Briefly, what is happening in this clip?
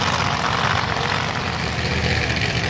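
Drag-racing car engines running loudly and steadily.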